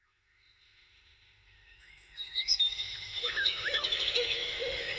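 Several wild birds singing and calling, with many quick chirps and trills. The sound fades in from silence and gets louder about two and a half seconds in, when a lower note repeating roughly twice a second joins.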